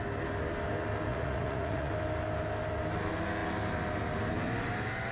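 50cc two-stroke Piaggio scooters accelerating hard from a standstill, their engines running at a steady high pitch. The pitch climbs about four and a half seconds in.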